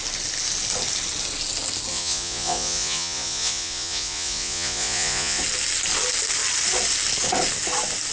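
Green beans and carrot sticks sizzling faintly in hot oil in a wok, with soft scrapes and taps of a spatula as they are stir-fried.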